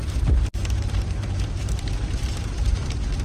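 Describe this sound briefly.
Steady low engine and road rumble heard from inside a moving car's cabin.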